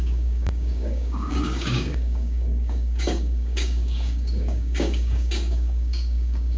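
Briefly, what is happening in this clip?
Slow, uneven clicks and taps from steps on an above-knee prosthetic leg, its knee joint and foot, over a steady low electrical hum. The leg is being walked on for the first time after fitting.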